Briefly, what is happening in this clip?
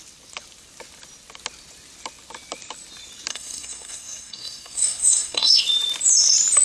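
Rain dripping, irregular single ticks throughout, with three bursts of high chirping birdsong.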